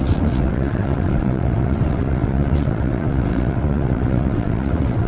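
Sharpie fine-point marker drawing short curved strokes on paper, faint scratches every second or so over steady low background noise.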